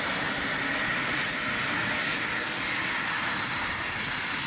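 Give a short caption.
Boeing C-17A Globemaster III's four Pratt & Whitney F117 turbofans running at takeoff power as the aircraft accelerates down the runway and rotates.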